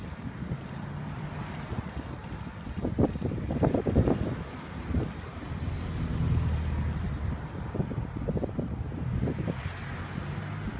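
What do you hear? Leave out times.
Road racing bicycles passing in a stream with the whoosh of their tyres, while wind buffets the microphone in repeated low thumps.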